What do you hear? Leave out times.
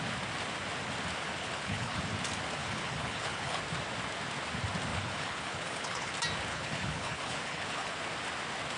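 Steady rain falling, an even hiss throughout.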